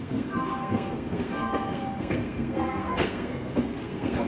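Indian Railways passenger coaches rolling past a platform: a steady rumble of steel wheels on the rails with some clickety-clack over the joints and a few short high tones.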